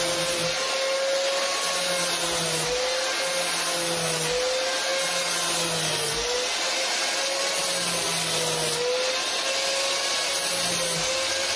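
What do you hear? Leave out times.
Angle grinder with a flap wheel sanding a wooden axe handle, taking the handle end down to fit an axe head. The motor's whine sags in pitch each time the disc bears on the wood.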